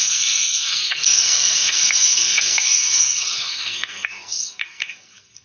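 Steel knife blade scraping and shaving a round wooden knife handle: a steady rasping scrape with a thin high squeal that slides down in pitch, then a few sharp clicks as the strokes die away about four and a half seconds in.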